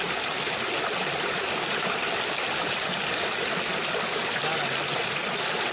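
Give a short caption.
Shallow rocky river flowing, a steady rush of water trickling and splashing over boulders.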